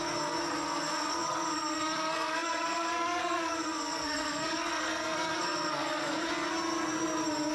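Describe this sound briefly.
Flying 3D X6 quadcopter's motors and propellers whining in flight, several tones rising and falling together as the throttle changes.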